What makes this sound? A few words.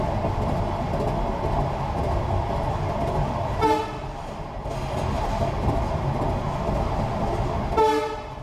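train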